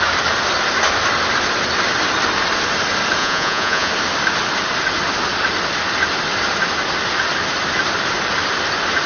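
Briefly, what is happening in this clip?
Industrial production machine running: a steady mechanical clatter of gears, shafts and rollers.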